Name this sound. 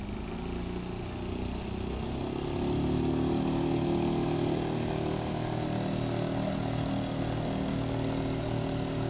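outboard motor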